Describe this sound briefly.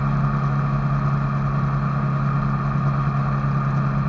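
A vehicle engine running at a constant speed: a steady low drone with a fainter higher whine above it, neither changing in pitch or level.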